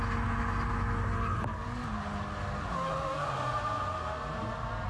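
A drift car's engine heard from inside the cabin during a drift lap. It is held at steady high revs, then the note drops after a click about one and a half seconds in. Tyres squeal as the car slides.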